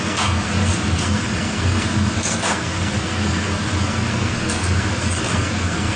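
Metal utensils clicking and scraping against a steel wok a few times as noodles are tossed and mixed, over a steady low hum from a running fan or burner.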